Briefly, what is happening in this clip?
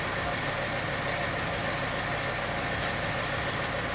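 1964 Mercury Montclair's Ford FE V8 running steadily, with a few brief clicks.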